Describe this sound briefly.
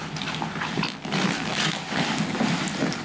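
Nylon stuff sacks and plastic bags rustling and crinkling as gear is pulled out and handled, in uneven bursts of crackle and scrape.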